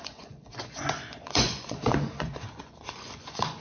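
A cardboard webcam box being pried open by hand: light rustling and scraping of the tucked lid flap, with a sharp snap about one and a half seconds in and a few smaller clicks near the end as the tight-fitting tab is worked loose.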